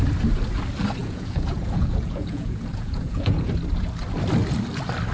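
Wind buffeting the microphone over choppy sea water slapping against a boat's hull: a steady low rumble with a few faint ticks.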